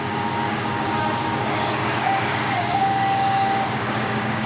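The 1967 Chevrolet Impala SS's V8 idling steadily through its redone exhaust.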